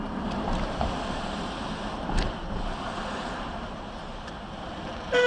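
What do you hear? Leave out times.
Steady road and engine noise heard from inside a car driving on a busy expressway.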